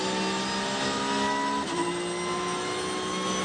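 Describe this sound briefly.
Porsche 911 GT3 Cup car's flat-six engine at full throttle, heard from inside the cockpit, climbing in pitch through the gears with several quick upshifts, each one a sudden drop in pitch before it climbs again.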